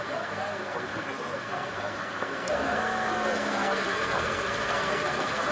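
Stopped cars idling on an open road, with a steady low engine hum about halfway through and indistinct voices talking in the background.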